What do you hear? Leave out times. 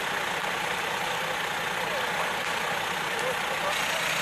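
Fire engine's engine running steadily at idle, a continuous low hum under an even noise.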